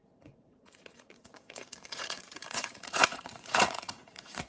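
Foil wrapper of a Panini Prizm baseball card pack being torn open and crinkled by hand. Starts about a second in as a run of sharp crackles, loudest near the middle, then dies away.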